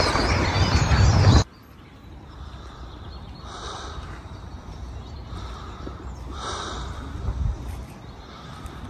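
Wind rumbling on the microphone with birds singing behind it, cut off abruptly about one and a half seconds in. After that, a quiet outdoor background with a few faint, short sounds.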